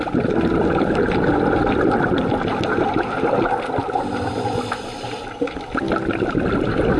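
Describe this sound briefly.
Underwater sound picked up by a diver's camera.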